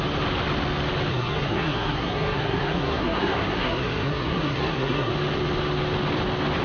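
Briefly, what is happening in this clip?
Motorcycle engine running at a steady cruising speed, its hum holding the same pitch throughout, under a steady rush of wind and road noise.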